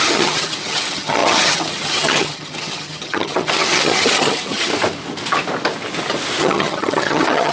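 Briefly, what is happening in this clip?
Tissue paper and paper gift bags rustling and crinkling as children rummage through them and pull presents out, with many short irregular crackles.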